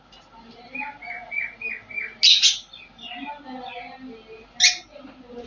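Lovebirds calling: a quick run of about five chirps, then two loud, shrill shrieks about halfway through and another one near the end.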